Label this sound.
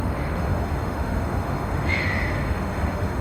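bird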